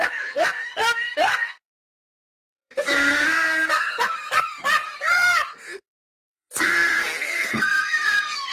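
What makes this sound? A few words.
laughter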